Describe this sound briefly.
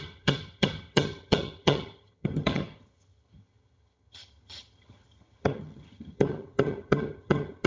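A small hammer taps 1/4-inch walnut dowel plugs into glued screw holes in an oak box, seating them flush.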